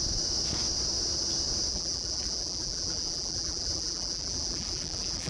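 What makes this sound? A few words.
insects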